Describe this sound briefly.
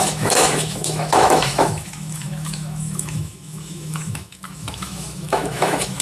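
A dog nosing and pawing at the lids of a treat puzzle board, the lids and boxes clattering and knocking against the board, with a few sharp knocks standing out.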